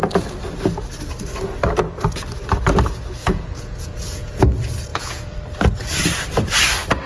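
Plastic engine cover of a Toyota V6 being refitted: a series of clicks and knocks as it is seated and its fasteners are worked with a socket wrench, with a short rasping noise near the end.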